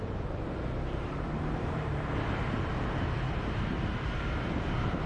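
Motorcycle running on the move, a loud, steady low rumble with rushing noise over it.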